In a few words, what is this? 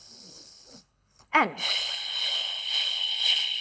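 breathing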